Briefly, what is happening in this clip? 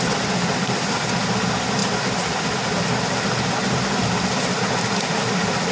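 Steady background hum and hiss of running machinery, like a fan, holding at one even level with no change.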